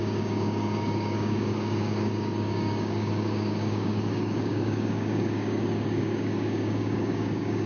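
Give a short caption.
Tata Hitachi excavator's diesel engine running.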